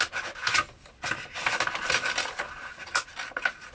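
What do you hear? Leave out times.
Paper pages of a handmade book rustling and crackling as they are bent back and folded by hand, in an irregular run of crisp rustles.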